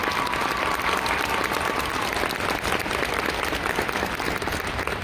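Audience applauding steadily in dense, fast clapping, with a high held cry from the crowd fading out over the first couple of seconds.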